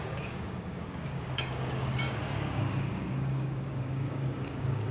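A low, steady engine hum, like a motor vehicle idling or passing, that grows louder near the end. A couple of metal cutlery clinks against a plate come a second or two in.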